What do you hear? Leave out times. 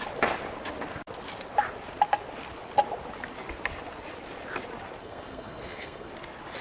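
Forest ambience.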